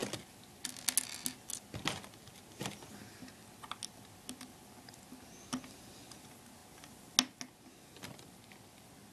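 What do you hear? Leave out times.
Small plastic LEGO pieces clicking and tapping as they are handled and pressed together.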